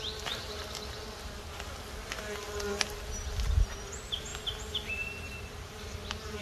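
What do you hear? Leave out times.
Mason bees buzzing faintly in flight around their nest holes drilled in firewood, a wavering hum that goes on throughout.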